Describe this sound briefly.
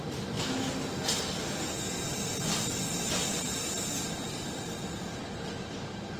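Intermodal freight train of pocket wagons loaded with lorry trailers rolling past at close range.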